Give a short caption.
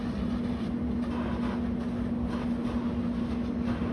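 Steady engine drone: one unchanging hum over a noisy rumble, with a few faint scattered clicks and knocks.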